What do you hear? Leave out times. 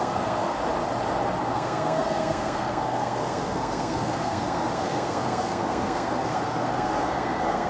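SMRT C751B metro train running at speed, heard inside the passenger car: a steady rumble of wheels and running gear, with faint high whines that come and go.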